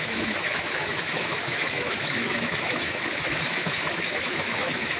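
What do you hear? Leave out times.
A small stream running steadily over rocks.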